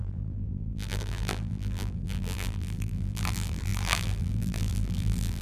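Paper rustling and a pen scratching as papers and a folder are signed and handled, in short scattered strokes starting about half a second in, over a steady low hum.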